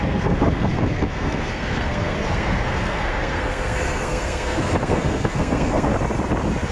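Wind buffeting the microphone of a handlebar-mounted camera on a bicycle coasting fast downhill, a steady low rumble with a faint thin tone coming and going in the second half.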